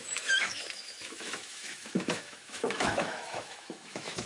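Rustling and soft knocks of sneakers being pulled on and laced on a carpeted floor, with a faint high falling chirp in the first second.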